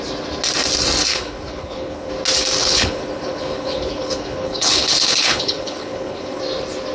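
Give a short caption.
Stick arc welder laying short tack welds on steel grill bars.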